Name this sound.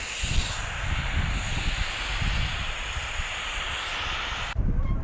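compressed air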